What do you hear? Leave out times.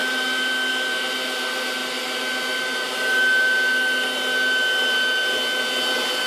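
Wet/dry shop vacuum switched on.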